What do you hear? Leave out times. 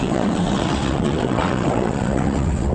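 Freight train cars rolling past, a steady rumble of steel wheels on the rails.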